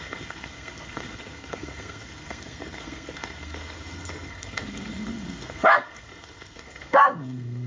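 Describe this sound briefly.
Steady patter of rain.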